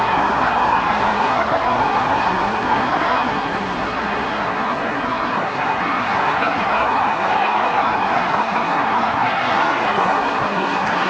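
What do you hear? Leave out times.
Jet engines of taxiing airliners, a steady roar.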